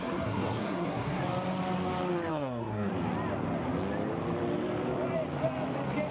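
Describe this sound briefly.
Several demolition derby cars' engines running and revving at once, their pitches rising and falling over each other.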